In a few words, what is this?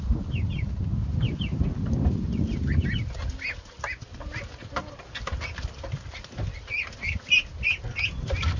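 bird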